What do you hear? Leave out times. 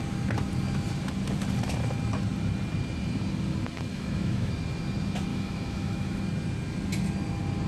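Steady low hum inside a parked Boeing 787's cabin, with a few faint steady whining tones above it and scattered light clicks and knocks.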